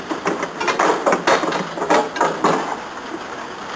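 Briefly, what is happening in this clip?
Scattered clicks, knocks and light metallic clatter of hands working on a solar inverter's sheet-metal cover and wiring compartment.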